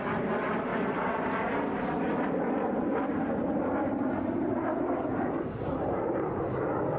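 Fighter jet in flight overhead, its engine noise a steady roar.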